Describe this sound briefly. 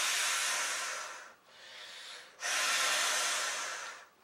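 A person blowing up an inflatable beach ball by mouth.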